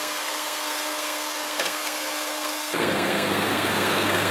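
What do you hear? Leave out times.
Wood-Mizer band sawmill running, its blade cutting along cherry boards to edge off the sapwood.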